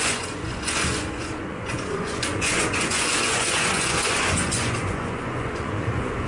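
Thin plastic bag crinkling and rustling as two cats walk on it and paw at it, in irregular crackles for the first three seconds, then softer rustling.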